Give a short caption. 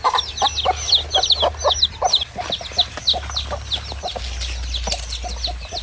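A hen clucking while her chicks peep.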